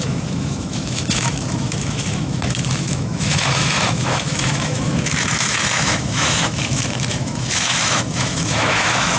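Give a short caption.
Hands crushing and crumbling clumps of dry, dusty earth: irregular bursts of crunching and gritty crumbling.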